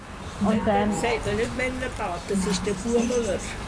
Marzili, der Buebeler
Der Kosename für das Männerbad im Marzili
Bern, Schweiz